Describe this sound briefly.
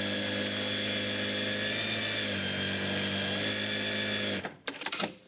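Industrial straight-stitch sewing machine running steadily, stitching through a denim hem, run after an oil change to flood the fresh oil through its moving parts.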